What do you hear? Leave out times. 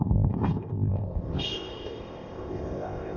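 Muffled underwater rumble and bubbling from a camera held under the sea.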